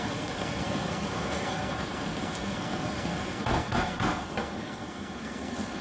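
A pan of tomato stew simmering with a steady, rain-like bubbling hiss. A little over halfway through, three sharp knocks of kitchenware in quick succession, then a lighter one.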